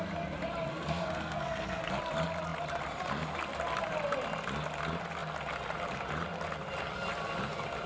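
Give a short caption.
Banger van engines running and revving at low speed.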